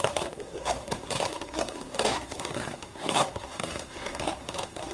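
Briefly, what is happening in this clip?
Plastic snack bag crinkling and rustling close to the microphone as it is handled, in irregular bursts with short quieter gaps. A faint simple tune of single held notes plays underneath in several short phrases.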